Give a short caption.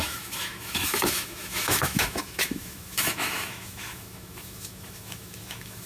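Cardboard box rustling and scraping as a cat shifts about inside it and paws at its flaps, in scattered bursts with a few sharp taps.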